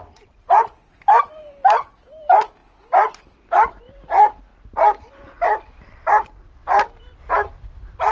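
A hunting dog barking steadily and rhythmically, about one and a half short barks a second.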